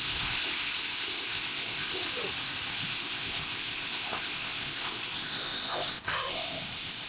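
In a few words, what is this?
frying fish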